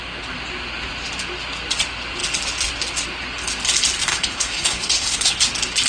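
Crinkling and tearing of a foil trading-card pack wrapper being opened by hand: a scatter of sharp crackles that starts about two seconds in and grows busier near the end.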